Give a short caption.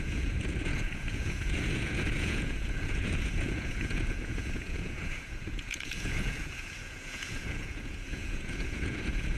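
Small powerboat running through rough, choppy sea.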